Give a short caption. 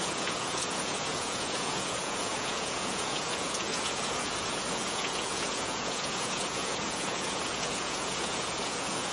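Steady heavy rain falling, an even hiss with faint taps of single drops here and there.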